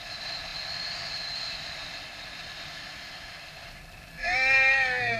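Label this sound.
sheep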